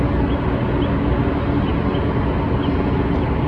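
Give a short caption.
A steady mechanical hum over a constant low rumble, holding level without a break.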